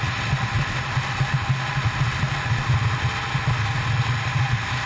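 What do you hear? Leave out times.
Kawasaki ZX-10R's inline-four engine running steadily at highway cruising speed, under a constant rush of wind and road noise.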